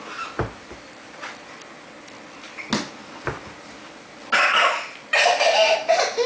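A baby dragging herself across a hardwood floor: a few short, soft slaps and knocks of her hands and body on the boards, then loud, breathy vocal sounds with a few brief pitched cries from about four to six seconds in.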